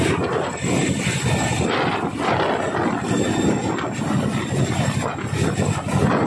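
Boeing CH-47 Chinook tandem-rotor helicopter hovering low, its two rotors beating rapidly over the turbine noise, loud and steady with swells every second or two.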